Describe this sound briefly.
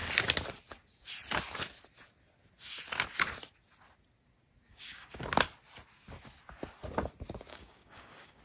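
Glossy magazine pages being turned and brushed by hand.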